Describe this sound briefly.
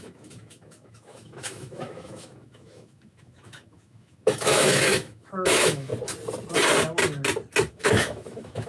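Objects being handled at a workbench: rustling and scraping.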